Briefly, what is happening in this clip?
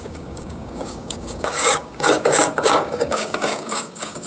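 Metal street-lamp parts and glass panels handled and fitted together, with sharp clicks, knocks and a clatter of sheet metal.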